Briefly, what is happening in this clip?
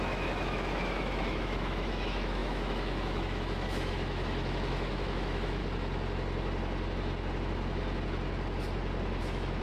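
Semi-truck diesel engine running close by: a low, steady idling hum with a couple of clicks.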